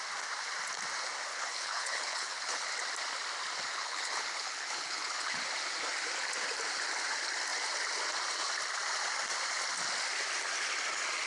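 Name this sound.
running water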